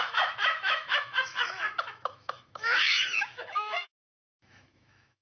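A person laughing hard in rapid repeated bursts, breaking off about four seconds in.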